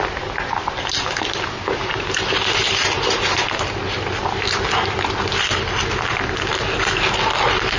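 Mouth sounds of a man biting and chewing a soft steamed cake, with many small irregular smacks and crackles, and the plastic wrapper around the cake crinkling in his hand.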